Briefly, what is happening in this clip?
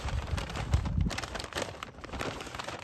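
Pink butcher paper crinkling and crackling as hands fold and wrap it tightly around a whole roasted chicken, with a dense run of sharp paper crackles throughout.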